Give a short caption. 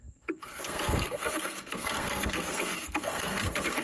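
Recoil starter being pulled, cranking over a 3 hp Briggs & Stratton engine to check it for spark after it was flushed of pond water.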